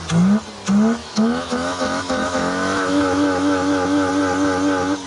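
Ford AU Falcon engine with the bonnet up, revved in about four quick blips and then held at a steady high rev for a couple of seconds before dropping back. It is running solid again, its lean mixture just tweaked.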